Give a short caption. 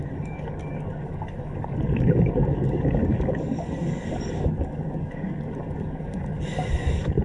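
Underwater sound heard through a camera housing: a steady muffled rumble.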